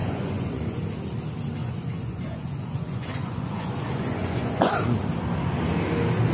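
Gutted stock muffler of a Suzuki Satria FU being worked onto its exhaust header pipe by hand, metal rubbing on metal, with one sharp clank about four and a half seconds in. A steady low hum runs underneath.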